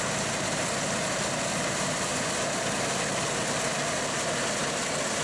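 A tractor pulling an Allis-Chalmers pull-type combine through rice, the tractor's engine and the combine's threshing machinery running together at a steady, even level.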